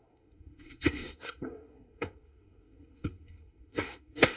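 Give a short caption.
Kitchen knife chopping on a plastic cutting board: a few separate cuts.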